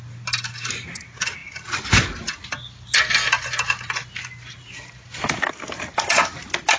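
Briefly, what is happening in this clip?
Steel tongs clinking and scraping against a tin-can crucible and the galvanized bucket furnace as the crucible of molten aluminum is lifted out and poured into a sand mould.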